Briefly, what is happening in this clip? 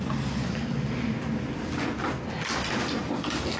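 Cardboard cosmetic boxes and plastic bottles being handled and set down on a table: scattered light knocks, taps and rustles of packaging.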